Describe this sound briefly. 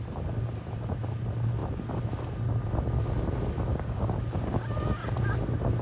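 Motorboat engine running steadily at speed while towing, with wind buffeting the microphone and water rushing and splashing past.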